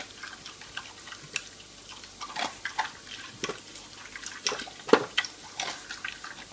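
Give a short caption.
A beagle eating from a DogIt Go-Slow anti-gulping bowl: irregular sharp clicks and rattles as its muzzle and teeth knock the plastic ridges while it picks out food, mixed with chewing.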